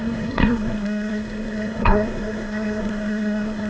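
A steady held drone of several tones sounding together, wavering slightly at first and then holding level, with two sharp clicks about half a second and two seconds in.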